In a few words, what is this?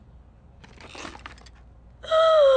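woman's whimper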